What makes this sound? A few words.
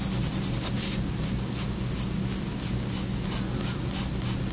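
coloured pencil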